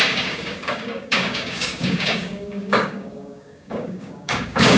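Coil of PEX underfloor-heating pipe being handled and unrolled: irregular rustling swishes and knocks as the plastic pipe slides and drags over foil-faced insulation board, the loudest near the end.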